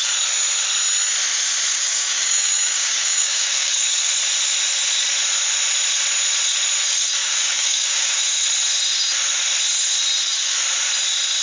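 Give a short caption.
Ozito angle grinder with a diamond brick-cutting blade cutting into a clay brick: a steady, high-pitched grinding whine that runs without a break.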